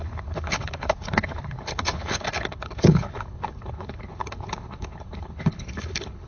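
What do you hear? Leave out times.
Metal hand tools and small parts clinking and rattling in irregular bursts.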